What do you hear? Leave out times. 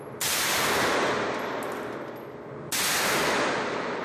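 MP5 submachine gun fired in single shots at an indoor range.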